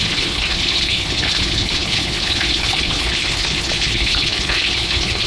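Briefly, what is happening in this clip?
Battered catfish frying in hot oil: a steady sizzle full of small crackles and pops.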